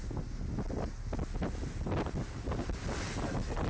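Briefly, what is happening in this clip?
Loud wind buffeting the microphone on a ferry's open bow, over the rushing wash of the hull pushing through choppy water and throwing up spray.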